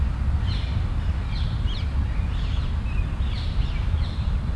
cologne, stadtgarten, park, voegel im baum
stereofeldaufnahmen im september 07 mittags
project: klang raum garten/ sound in public spaces - in & outdoor nearfield recordings